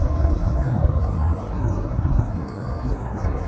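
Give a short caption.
Wind rumbling and gusting on the microphone, with small birds chirping and singing in the background.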